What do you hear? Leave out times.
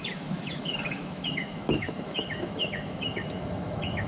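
Scattered hard plastic knocks and clicks as things are handled in a utility vehicle's plastic cargo bed.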